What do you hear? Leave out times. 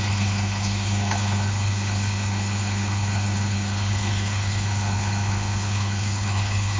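Hot air rework gun blowing steadily into an opened thermal camera's housing, giving a constant low electrical hum under a high, airy hiss, as the circuit board is heated to bring on a heat-related fault.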